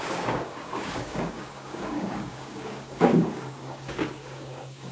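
A large side of stiff natural strap tooling leather being unrolled, lifted and spread on a wooden table: repeated rustling, sliding and flopping, with the loudest thump about three seconds in. A steady low hum runs underneath.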